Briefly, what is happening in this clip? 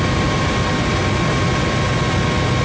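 Helicopter cabin noise in flight: a loud, steady rush and low rumble of rotor and engine, with a few constant high whining tones from the turbine.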